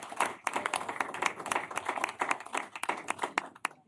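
Applause from a roomful of people, clapping that thins out to a few last scattered claps near the end.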